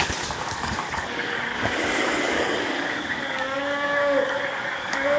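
Death moan of a bow-shot chocolate-phase black bear: drawn-out, low bawling moans, about a second each, starting a little past halfway through and repeating, after a stretch of rustling noise.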